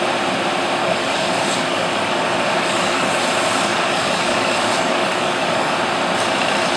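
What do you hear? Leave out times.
Shoe-repair belt sander running steadily while the heel tip of a woman's shoe is ground down on its abrasive belt to trim a new pin lift flush with the heel.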